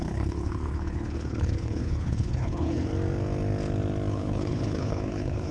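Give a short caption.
ATV engine running steadily under way, a constant low drone.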